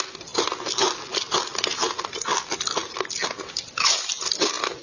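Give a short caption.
Close-miked eating: continuous chewing and crunching of food.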